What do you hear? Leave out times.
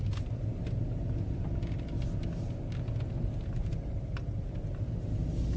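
Volkswagen Polo 6N2 driving, heard from inside the cabin: a steady low engine and road rumble whose pitch drifts up and down.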